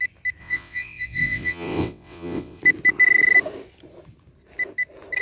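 A handheld metal-detecting pinpointer beeping in quick pulses, about five a second, that run together into a steady tone about two and a half seconds in and again near the end: it is locked onto a metal target in the soil. Between the beeps the soil in the hole is briefly scraped.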